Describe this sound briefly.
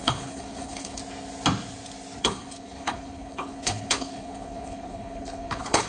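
Ratchet and wrench loosening the bolts of a rear wheel-hub bearing: irregular metallic clicks and clinks of the tools on the bolts.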